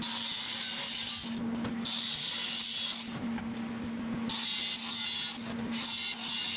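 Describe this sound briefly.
A workshop power tool running with a steady hum.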